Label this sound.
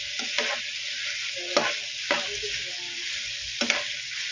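frying pork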